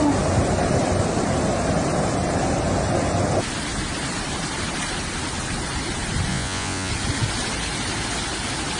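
Steady rushing noise of floodwater flowing through flooded streets and yards. The sound changes abruptly about three and a half seconds in, from a fuller, lower rush to a thinner hiss.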